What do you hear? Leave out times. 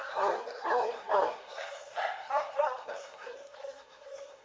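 Dogs barking in repeated short runs.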